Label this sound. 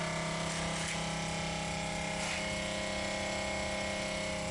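pump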